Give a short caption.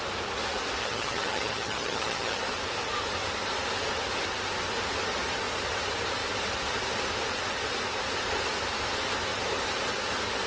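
Waterfall: a steady, even rush of falling water that swells in over the first moment.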